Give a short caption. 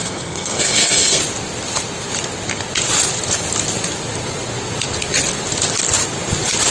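Hand pruning shears snipping thin stems and roots around the base of a small shrub.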